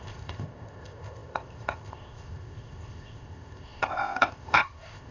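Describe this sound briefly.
Scattered light clinks and knocks of dishes being handled and carried: a ceramic bowl on a plate.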